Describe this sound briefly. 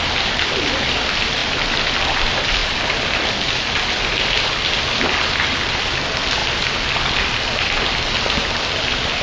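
Steady light patter of water drops falling onto the creek's surface, a fine hiss scattered with many small ticks.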